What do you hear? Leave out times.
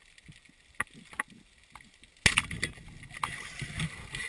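Underwater reef ambience: a steady high hiss full of scattered sharp clicks and crackle, the kind made by snapping shrimp on a reef.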